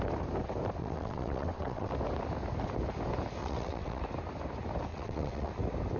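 Freight train of tank cars rolling past close by: a steady rumble of steel wheels on rail with many irregular clacks, and wind buffeting the microphone.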